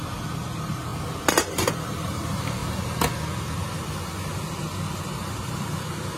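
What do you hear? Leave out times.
Glass pot lid clinking against a steel cooking pot as it is lifted and moved with an oven mitt.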